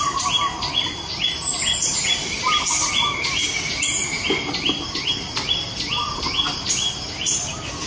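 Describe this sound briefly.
Birds calling.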